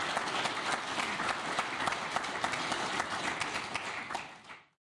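Audience applauding, a dense run of many hand claps that fades out near the end.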